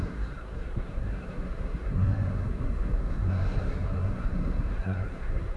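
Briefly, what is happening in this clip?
Tram running along the street, heard from inside the passenger car.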